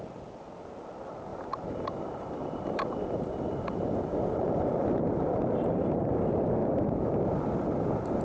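Wind rushing over the action-camera microphone of a moving electric scooter, growing louder as the scooter picks up speed and then holding steady. A few sharp ticks sound in the first half.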